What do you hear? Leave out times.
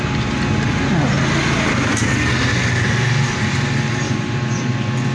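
Steady low rumble of road traffic.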